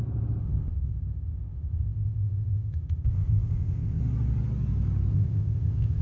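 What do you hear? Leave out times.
A car's engine and tyres rumbling, heard from inside the cabin.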